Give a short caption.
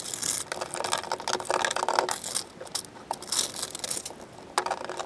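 Paper template and foil-backed Dynamat sound-deadening sheet being handled, crinkled and pressed down by hand onto a bare steel car floor pan: a busy run of rustling, crackling, small clicks and taps that swells and fades.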